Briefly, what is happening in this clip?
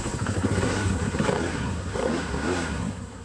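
2016 KTM 500 EXC's single-cylinder four-stroke engine on its electric starter: it cranks briefly, stops, cranks again.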